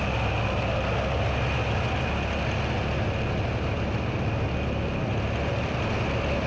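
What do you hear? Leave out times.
Tractor engine running steadily under mowing load, a constant low drone with a steady high whine over it.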